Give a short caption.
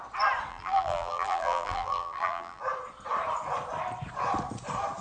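Police dog in KNPV training barking over and over at a helper in a bite suit, the feigned attack of the exercise: she holds him by barking rather than biting.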